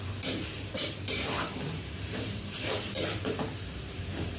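Metal spatula scraping and knocking against a metal wok as a stir-fry of shredded kecombrang flower and fish is tossed, in irregular strokes about every half second. A faint sizzle runs underneath.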